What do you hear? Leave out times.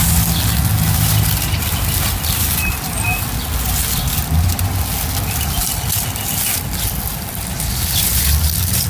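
Dry leaves rustling and crackling in irregular clicks over a low rumble, with a few faint bird chirps.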